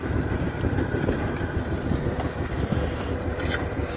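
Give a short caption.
Steady low engine rumble of a Workmaster 60 tractor pulling a disc harrow across the field.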